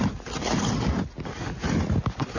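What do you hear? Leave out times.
Snow pusher shovel shoved through deep snow again and again: repeated crunching and scraping of the blade packing and pushing snow, in an uneven rhythm.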